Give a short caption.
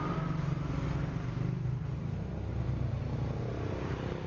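Road traffic rumbling steadily.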